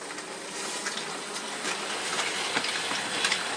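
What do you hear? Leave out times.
A model steam locomotive, a Bachmann Ivatt 4MT in OO gauge, running along layout track with a goods wagon: a steady rushing, hiss-like running noise with scattered sharp clicks from the wheels on the rails.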